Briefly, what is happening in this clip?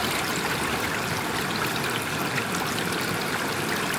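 Flowing water rushing steadily and faintly, like a stream or small waterfall.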